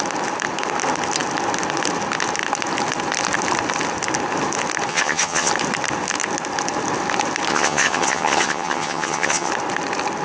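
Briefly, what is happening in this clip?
Heavy rain striking a motorcycle-mounted camera in dense, rapid ticks, over steady wind and road-spray noise from a Yamaha YZF600R Thundercat riding on a wet motorway.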